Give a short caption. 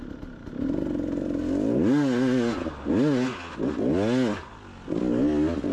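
Dirt bike engine revving in short, repeated throttle bursts as it is ridden.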